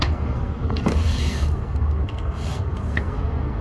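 Steady low rumble of nearby road traffic, with a brief swish about a second in and a shorter one near the end, from the travel trailer's pleated door screen being slid.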